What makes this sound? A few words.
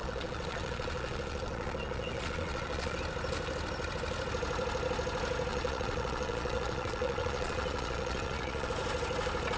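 ATV engine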